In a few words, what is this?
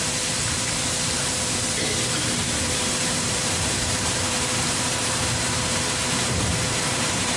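hiss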